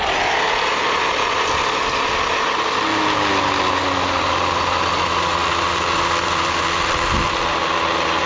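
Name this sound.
chainsaw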